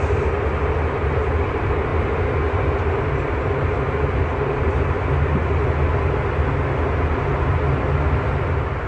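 Steady in-flight cabin roar of a Boeing 777-300ER, the airflow and engine noise of the airliner in flight, deep and unbroken.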